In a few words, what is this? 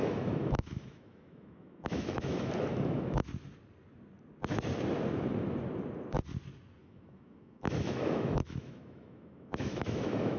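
fireworks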